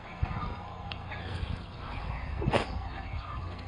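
Long-handled weed puller levering a ragwort plant, roots and soil, out of grassy turf: faint and low, with one brief louder sound about three quarters through.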